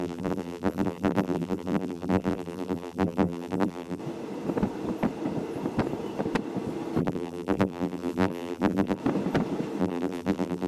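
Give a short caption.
Passenger train running along the track, heard from inside the carriage: a steady rumble of wheels on rails with continual rattling and frequent sharp clicks and clacks.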